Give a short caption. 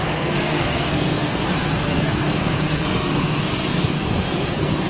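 Jet airliner engines running steadily.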